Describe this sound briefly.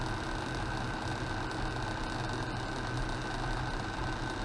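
Steady electrical-mechanical buzz from an ultrasonic test rig, with ultrasonic probes driven by a function generator, made of a low hum and thin, steady high whines.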